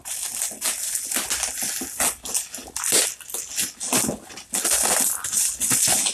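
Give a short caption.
Plastic mailer bag and its packaging being torn open and crinkled by hand: irregular crackling and rustling.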